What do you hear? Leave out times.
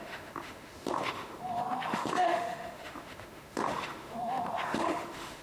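Tennis rally on clay.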